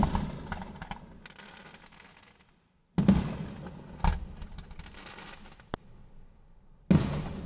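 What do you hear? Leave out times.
Aerial firework shells bursting in a display.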